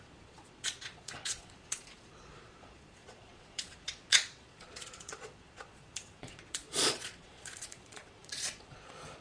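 Snow crab leg shells cracking and clicking as they are worked at to free meat that is stuck inside: a series of short, irregular snaps, the sharpest right at the start and about four and seven seconds in.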